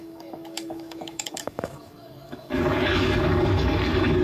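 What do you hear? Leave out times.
Television soundtrack heard through the room, recorded off the TV's speakers.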